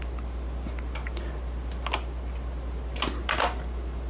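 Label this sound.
keyboard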